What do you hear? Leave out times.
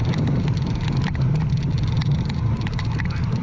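Wind buffeting a camera microphone on a mountain bike riding fast, a steady loud rumble, with frequent clicks and rattles from the bike and tyres running over a dirt trail.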